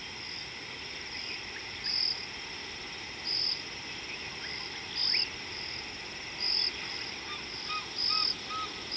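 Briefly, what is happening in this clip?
Insect chorus.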